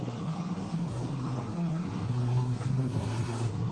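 A steady low mechanical hum, like an engine running, swelling slightly in the middle.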